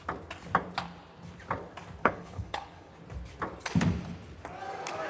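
Table tennis rally: the ball clicking off bats and table in quick, irregular succession, about two to three hits a second, ending with a heavier thud about three and a half seconds in.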